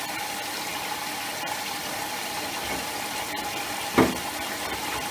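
Siemens iQ700 front-loading washing machine in its first rinse: water sloshing in the turning drum over a steady machine hum, with one louder swish-thump about three and a half seconds in as the wet laundry drops.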